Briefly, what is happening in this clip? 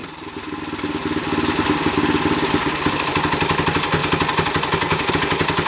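Husqvarna 610 supermoto's single-cylinder four-stroke engine running on the stand.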